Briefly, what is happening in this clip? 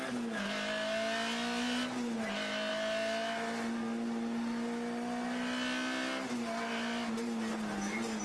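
Škoda Felicia Kit Car rally engine heard from inside the cabin, driven hard at high revs: its note climbs through each gear and drops sharply at every shift or lift off the throttle, over and over.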